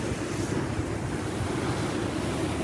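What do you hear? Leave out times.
Rough storm-surge sea: waves breaking and foaming surf rushing over a rock seawall, with strong wind buffeting the microphone. The hiss of the surf swells up a few times as bigger waves break.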